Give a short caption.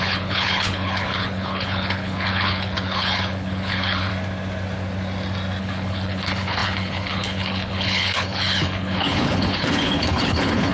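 Wooden sliding door rattling and rumbling in its track as cats push it open, with scattered light knocks and taps, over a steady low electrical hum.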